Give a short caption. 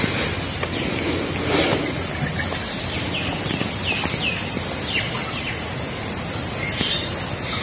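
Steady high-pitched insect drone of a rice paddy.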